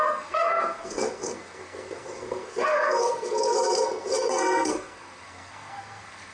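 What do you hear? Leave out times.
A dog barking in short yaps.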